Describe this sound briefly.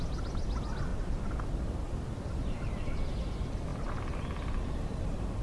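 Wild turkey gobblers gobbling several times, with other birds calling.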